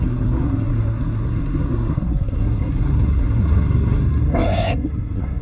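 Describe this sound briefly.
Yamaha FZ-S motorcycle's single-cylinder engine running steadily under way, with wind and road noise.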